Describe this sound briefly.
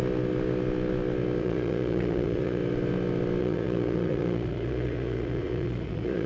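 Yamaha Vixion R's single-cylinder engine running under way, heard from the rider's seat. Its pitch shifts up and down several times as the speed changes.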